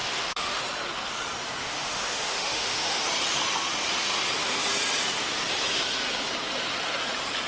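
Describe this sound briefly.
Radio-controlled drift cars running on asphalt: a steady hiss of noise, with whines that rise and fall in pitch in the later part.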